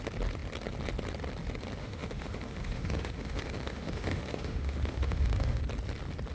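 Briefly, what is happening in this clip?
Steady rain, with wind buffeting the microphone in uneven low gusts.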